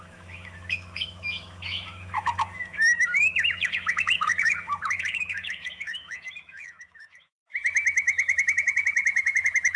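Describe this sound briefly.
White-rumped shama (murai batu) singing.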